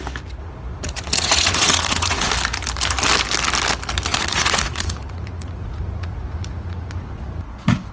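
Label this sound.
packaging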